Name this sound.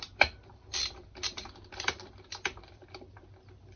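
ratchet wrench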